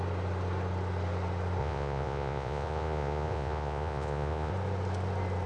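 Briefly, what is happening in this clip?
Heavy earthmoving machine's diesel engine running steadily at working speed.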